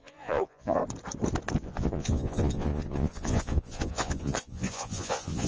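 A dog barks twice, then from about half a second in there is a fast, uneven clatter of thumps and rustling: the camera being jostled as its holder runs over grass.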